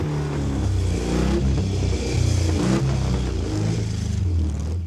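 An engine running and revving, its pitch rising and falling, dropping away near the end.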